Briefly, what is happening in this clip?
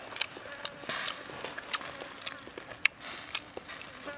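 Whole fish and vegetable skewers grilling on a wire rack over a fire: a steady sizzling hiss with irregular sharp crackles and pops.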